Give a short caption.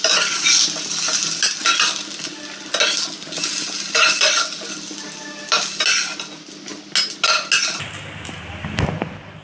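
Spatula clicking and scraping in a frying pan as fried brinjal pieces are lifted out of the oil.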